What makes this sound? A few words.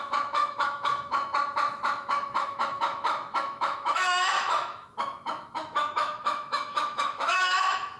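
chicken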